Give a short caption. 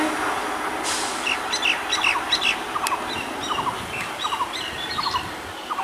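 Horn of an approaching EMU electric local train.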